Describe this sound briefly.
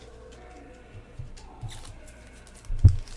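Trading cards and packs being handled on a table: light clicks and rustling.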